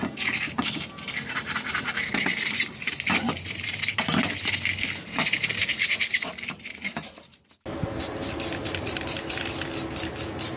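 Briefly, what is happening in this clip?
Hand scraping and rubbing on rusty metal in irregular strokes, with occasional sharp clicks.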